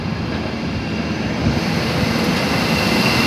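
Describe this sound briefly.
A SEPTA Silverliner IV electric commuter train rolling into the station past the platform.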